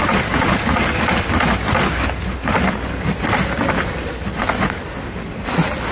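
Folding military shovel's blade cutting into a thin sapling stem: a run of quick, uneven strokes for about three and a half seconds, then only a few scattered ones.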